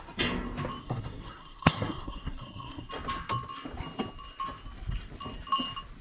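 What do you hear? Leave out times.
A flock of goats and sheep wearing bells, the bells clinking at uneven intervals amid scattered knocks.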